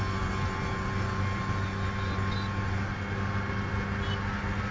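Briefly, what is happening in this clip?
Steady engine noise at cruising speed heard from inside a moving auto-rickshaw: its own small engine running evenly, with road and wind noise, while a Royal Enfield Bullet motorcycle cruises alongside.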